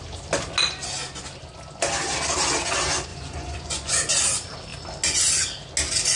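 A metal spoon stirring thick curry gravy in a metal pan: two sharp clinks of the spoon against the pan at the start and about half a second in, then a series of scraping, swishing strokes.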